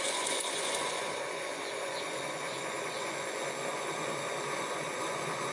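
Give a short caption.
Sieg SX2P mini mill's spindle motor running as a 3.5 mm drill bit cuts the exhaust passage into a steam engine cylinder: a steady mechanical whine with several tones.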